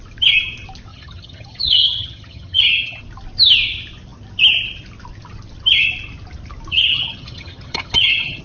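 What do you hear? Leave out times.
Brazilian tanager calling.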